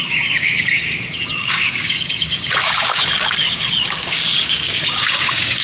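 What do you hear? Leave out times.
Hands splashing and sloshing in shallow muddy water among grass, in irregular bursts, as someone gropes for crabs by hand.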